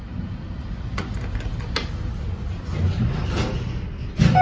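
Elevator car doors sliding shut with a low rumble and a few light clicks. Near the end comes a bump as they close, followed by a ringing chime that fades slowly.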